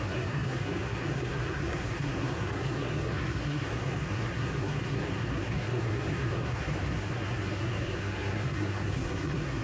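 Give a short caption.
Heavy diesel road-work machinery running steadily at a constant speed: a continuous low hum with a couple of steady tones above it, unchanged throughout.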